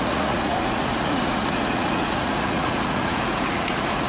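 Steady hiss of grit blasting on a boat hull, with a heavy vehicle engine idling underneath.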